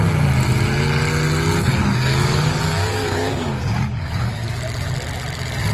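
Demolition derby car engines running and revving, their pitch rising and falling over a constant rumble.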